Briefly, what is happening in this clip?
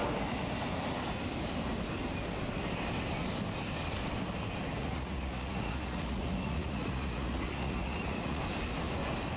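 Diesel locomotive horns blowing as trains pass at speed.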